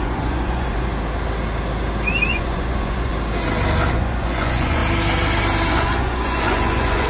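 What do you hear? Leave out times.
Tractor engine running steadily with a Spedo Fruipick hydraulic olive trunk shaker as its clamp arm is worked toward the trunk.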